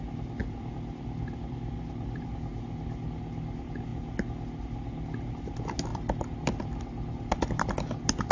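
Typing on a computer keyboard: a quick run of keystrokes in the second half, over a steady low hum, with a few single clicks earlier.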